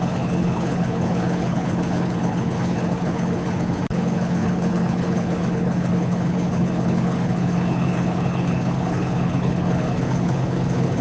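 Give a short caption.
Two-blade coconut husk chipping machine running steadily.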